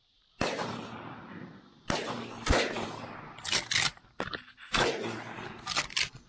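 Shotgun shots at flying doves: loud reports with echoing tails about half a second in, around two and two and a half seconds in, and again about five seconds in, with several quieter sharp cracks between.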